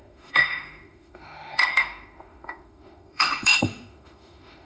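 Ceramic ramekins clinking as they are handled and moved about. There are sharp, ringing clinks in three clusters: one about half a second in, a pair around two seconds in, and a quick run near the middle-end.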